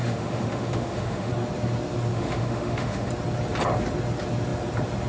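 A metal car radiator being handled and shifted, with small clicks and one sharp clank with a brief ring about three and a half seconds in. Under it runs a steady low machine hum that pulses about twice a second.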